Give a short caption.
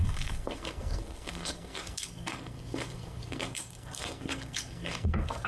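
Close-up crunching and chewing of crispy deep-fried buntot: many sharp crackling bites with wet chewing in between, in quick uneven succession.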